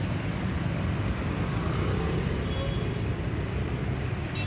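Street traffic: a steady low engine rumble from cars and motorcycles moving slowly past. Two short, sharp sounds come near the end.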